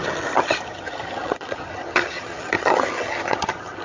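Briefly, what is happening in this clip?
Skateboard wheels rolling on concrete, broken by a dozen or so sharp wooden clacks at irregular intervals from tail pops and the board landing.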